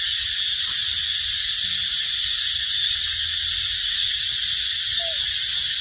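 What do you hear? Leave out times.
Steady high-pitched hiss of forest background.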